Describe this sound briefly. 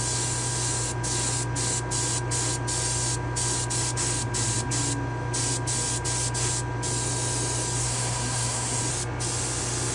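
Airbrush spraying silver sealer, the base coat, onto a die-cast car body.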